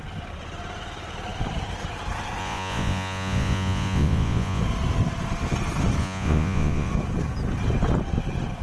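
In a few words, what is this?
vehicle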